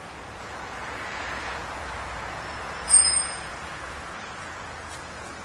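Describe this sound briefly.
Outdoor traffic noise: a steady rush of road sound.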